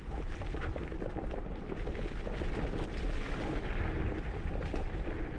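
Wind rumbling hard on the microphone of a moving electric scooter, over a steady rush of the MS Energy X10's tyres rolling across dry leaves on a dirt path.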